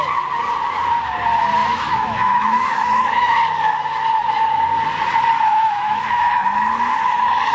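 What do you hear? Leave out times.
Camaro's rear tyres squealing without a break as the car spins donuts, one steady high screech that wavers slightly in pitch. The engine revs up and down underneath it.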